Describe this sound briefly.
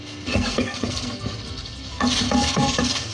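Metal slotted spoon stirring meat and water in an aluminium pressure cooker, knocking and scraping against the pot with short ringing clinks.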